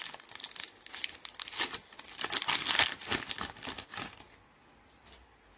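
Foil wrapper of a Pokémon card booster pack crinkling and tearing as it is ripped open, a dense crackling that peaks about three seconds in and then dies down to faint rustling.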